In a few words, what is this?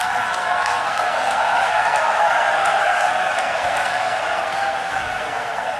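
crowd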